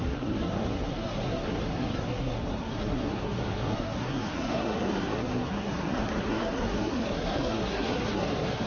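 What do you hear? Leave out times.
Ocean surf breaking and washing over shore rocks, a steady low rush with wind buffeting the microphone.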